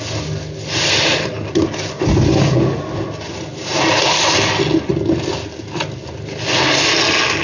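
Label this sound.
sponge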